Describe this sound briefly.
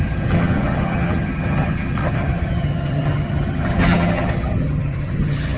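Natural-gas Peterbilt 320 garbage truck with an Amrep Octo automated side-loader arm working: the engine revving up and down to drive the hydraulics while the arm lifts and tips a recycling cart, with a few short air-brake hisses.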